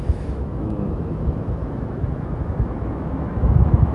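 Street traffic: the steady low rumble of a car driving past close by, with general road noise.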